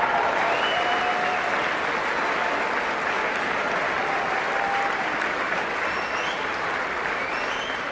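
A crowd applauding steadily, with scattered cheers over the clapping, slowly dying down toward the end.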